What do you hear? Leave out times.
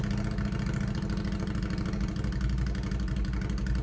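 Ducati Scrambler's air-cooled L-twin running through an HP Corse Hydroform short exhaust: a loud, steady idle broken by several quick throttle blips that rise and fall in pitch.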